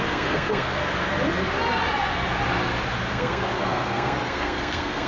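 Indistinct talking, with a word spoken about halfway through, over a steady background din.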